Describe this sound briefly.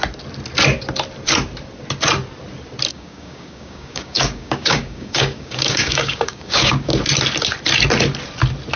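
Clear slime pressed and poked by fingers, giving off sharp, irregular clicky pops as trapped air bursts.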